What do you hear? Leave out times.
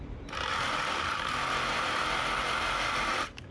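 Knocks and handling sounds of work on a buried water pipe.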